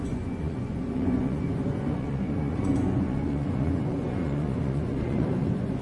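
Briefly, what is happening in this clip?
Coloured pencil rubbing on paper while shading in a drawing, over a steady low background hum.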